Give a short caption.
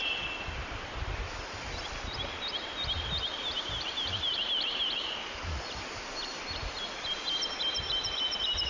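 Songbirds singing in a forest.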